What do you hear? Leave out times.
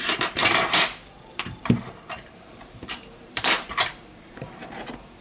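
Hands and a metal tool handling a pulled smartphone battery on a work mat: irregular small clicks and taps.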